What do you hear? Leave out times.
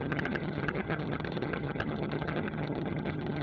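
Wind rushing over the microphone of a bicycle-mounted camera while riding at about 20 mph, mixed with road noise. Many small irregular clicks and rattles run through it.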